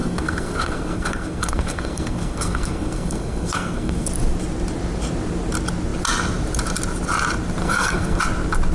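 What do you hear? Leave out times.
Small screws being turned into a metal 2.5-inch drive caddy with a small screwdriver.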